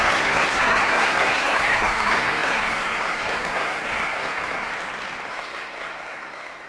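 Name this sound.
applause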